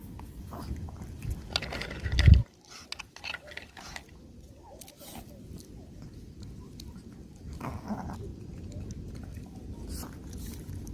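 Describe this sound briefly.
Pomeranian crunching and chewing a treat taken from a hand, in a few short spells of bites.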